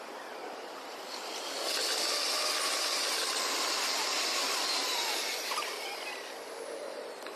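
Commuter trains running on the multi-track line, sped up six times, so the passing comes as a quick rushing noise. It swells about two seconds in and eases off after about three and a half seconds, with a short click near the end.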